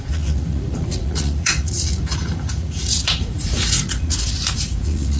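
Scissors snipping notches into the end of a cardboard toilet-roll tube: a few sharp, separate snips spread over several seconds, over a steady low hum.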